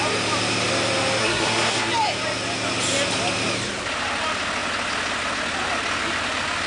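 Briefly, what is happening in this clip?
Fire engine idling, a steady low engine hum.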